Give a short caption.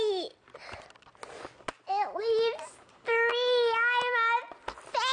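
A girl wailing in a high, wavering voice, like exaggerated crying.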